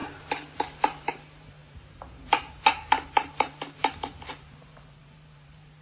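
A metal spoon knocking against an enamel bowl in quick taps about four a second: a run of five, a pause of about a second, then about eight more.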